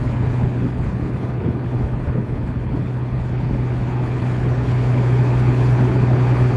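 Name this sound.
engine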